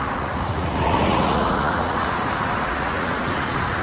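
Outdoor road traffic noise: a vehicle passes about a second in, its sound swelling and fading, over a low steady engine hum that sets in during the second half.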